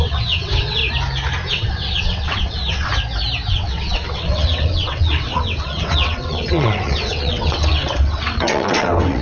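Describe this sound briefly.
Chickens clucking and calling: many short, high calls overlap throughout.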